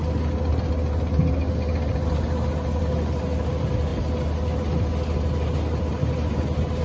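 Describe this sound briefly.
AVR potato harvester, fitted with an onion pickup roll, running as it lifts onions: a steady low engine drone under the running conveyor webs, with a steady whining tone.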